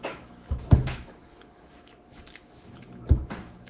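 A person eating at a table: a few short clicks and thumps, the strongest about a second in and another near the end, with quiet room tone between.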